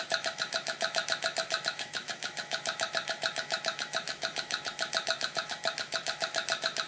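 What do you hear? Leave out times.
Homemade electromagnetic beat machine, switched by a reed switch and magnet, tapping a small rod on a metal jar lid over and over: a fast, even, ringing metallic rattle.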